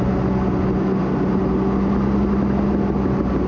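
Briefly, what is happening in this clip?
Cat D5K dozer's diesel engine running steadily while the blade pushes dirt and rock.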